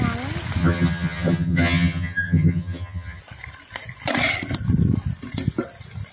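Metal spatula scraping and clinking against an aluminium wok as pieces of fried chicken are pushed and lifted out, over a light sizzle of hot oil. It begins after a brief silent gap, with several sharp clicks of metal on metal.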